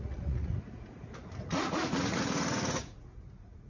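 Pneumatic impact wrench rattling for just over a second, starting about one and a half seconds in, running lug nuts onto a newly mounted wheel. A low rumble comes before it.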